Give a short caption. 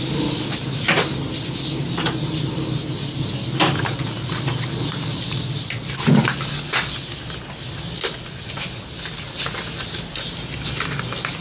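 Hands handling plastic packaging and a cardboard box, rustling with scattered clicks and taps, over a steady background hiss.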